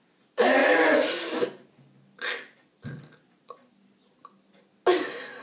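Breathy vocal outbursts from a girl with no words: a loud one lasting about a second shortly after the start, a short one about halfway through, and another near the end.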